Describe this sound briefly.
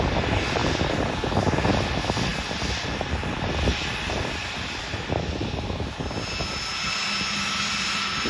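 Embraer ERJ-145 regional jet taxiing, its two rear-mounted Rolls-Royce AE 3007 turbofans running at taxi power.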